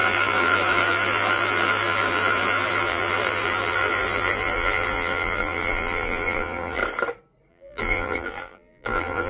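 Electric coffee grinder running steadily as it grinds coffee at a coarse setting into a small filter basket. It cuts out twice briefly, about six and a half and eight and a half seconds in, and starts again each time.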